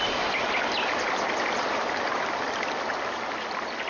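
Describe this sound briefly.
Waterfall and river water rushing.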